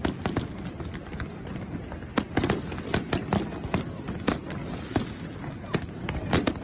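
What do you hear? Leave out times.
Aerial fireworks going off: a rapid, irregular run of bangs and crackling pops from bursting shells, over a steady low rumble, heard from inside a car.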